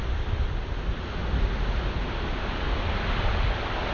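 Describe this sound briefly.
Sea surf breaking and washing up a shingle beach, swelling and easing as each wave comes in, with wind buffeting the microphone as a low rumble underneath.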